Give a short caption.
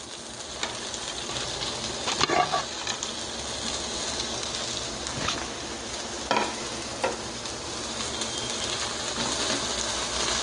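Chopped amaranth leaves sizzling in hot oil in an aluminium kadai as they are stirred with a steel spoon, which knocks and scrapes against the pan now and then. The sizzle slowly grows louder as the leaves heat up.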